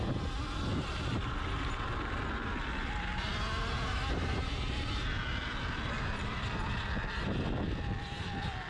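Sur-Ron Ultra Bee electric dirt bike ridden over a dirt track: a thin whine from the electric drivetrain that rises and falls with speed, over a heavy low rumble of wind on the microphone.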